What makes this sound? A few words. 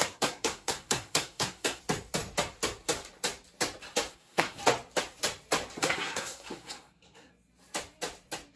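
hammer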